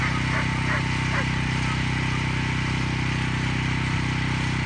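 Small engine running steadily at a constant speed, an even low hum.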